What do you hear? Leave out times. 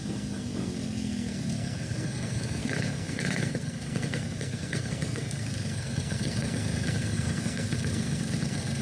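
Motorcycle engines running.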